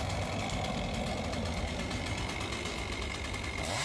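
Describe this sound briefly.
Chainsaw cutting a tree trunk.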